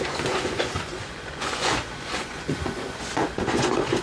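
Fabric rustling and light handling noises as a finished ascot tie is turned over in the hands, with a longer rustle about two seconds in and a sharp tap near the end.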